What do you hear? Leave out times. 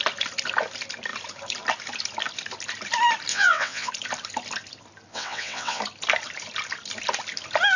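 Water splashing and sloshing in a tub as a baby monkey is dipped and held in its bath, with drips falling back into the water.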